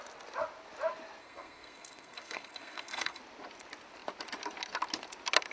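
A bunch of keys jangling, with metal clinks against a gate's bolt latch as it is unlocked and slid open; the clinking comes thick and fast near the end.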